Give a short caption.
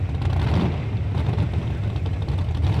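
Race car engines running at a street drag race.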